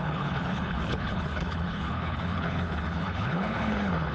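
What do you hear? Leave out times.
Onboard sound of a 250-class intermediate outlaw kart engine racing on a dirt oval.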